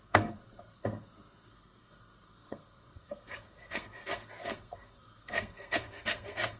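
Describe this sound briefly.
Chef's knife cutting a peeled carrot on a wooden cutting board.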